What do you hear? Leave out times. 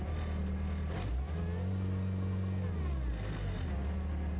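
Bobcat S205 skid steer's diesel engine running and being revved with the cab hand throttle.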